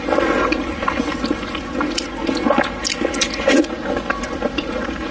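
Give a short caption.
Close-up eating of hot dry noodles with eel.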